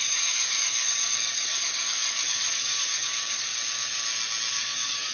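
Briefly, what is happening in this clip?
LEGO Mindstorms NXT robot's servo motors and plastic gear trains whirring as the tracked robot drives.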